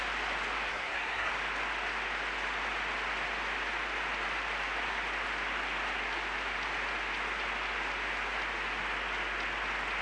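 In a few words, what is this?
applause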